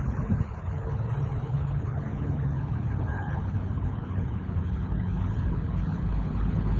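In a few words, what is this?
traffic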